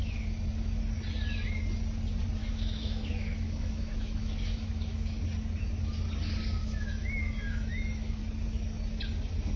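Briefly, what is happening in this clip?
Small birds chirping.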